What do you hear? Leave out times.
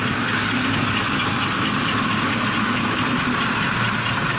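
Fleischmann HO tinplate model train running on its track: a steady electric-motor whirr with a fast, even clicking and rattle.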